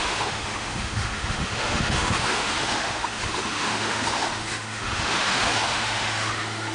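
Small waves lapping on a pebble-and-sand beach of a calm sea, washing in and out about every three seconds, with a faint steady low hum underneath.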